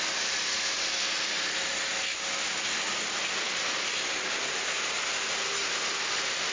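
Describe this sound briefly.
Steady garage-area background noise.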